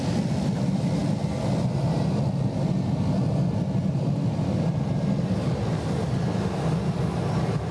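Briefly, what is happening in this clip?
Cessna 208B Caravan's Pratt & Whitney PT6A turboprop and propeller heard from inside the cockpit with airflow noise on final approach.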